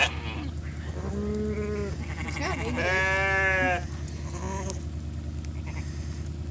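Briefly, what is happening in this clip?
Sheep bleating, from a ewe and her newborn lambs: about five separate calls.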